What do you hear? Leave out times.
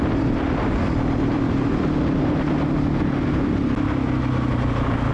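Honda CRF450RL's single-cylinder four-stroke engine running on the move.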